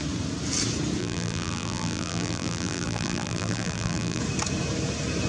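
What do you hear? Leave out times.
Steady low outdoor background rumble, with a few faint sharp clicks scattered through it.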